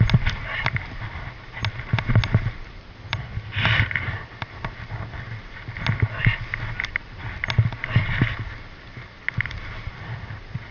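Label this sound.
skis on snow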